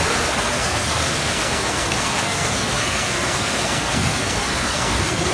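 Streams of water falling from a ceiling-mounted ring fountain into a basin below: a steady splashing rush.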